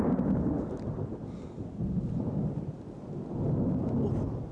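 Thunder rolling in a long, deep rumble that swells three times and eases off near the end, from a lightning strike close overhead.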